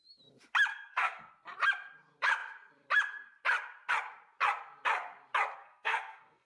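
Dogo Argentino barking in play, about a dozen sharp barks at roughly two a second, starting about a second in.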